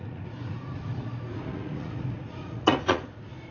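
Yogurt being spooned from a bowl into a pan of curry, with two sharp clinks of the spoon against the bowl about two and a half seconds in, over a low steady hum.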